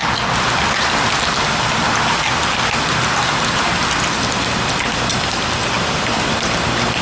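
A Rottweiler chewing raw mackerel: irregular wet clicks and smacks of its jaws, over a steady background hiss.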